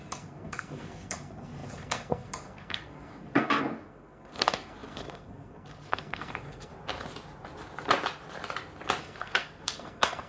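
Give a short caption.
A whiteboard eraser rubbing softly across the board.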